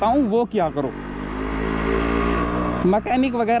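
Yamaha RX100's single-cylinder two-stroke engine under way, its steady note growing louder over about two seconds as the bike pulls.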